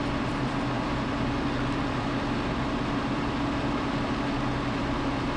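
Steady background hum with hiss, unchanging, with a low steady tone under it.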